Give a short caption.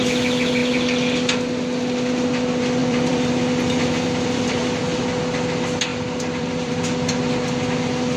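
Hydraulic truck tippler at work.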